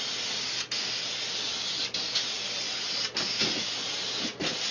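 Krylon Crystal Clear gloss aerosol hissing steadily as clear coat is sprayed onto bare pine, broken by five very short gaps about every second and a quarter.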